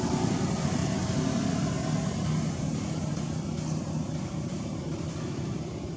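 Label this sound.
motor vehicle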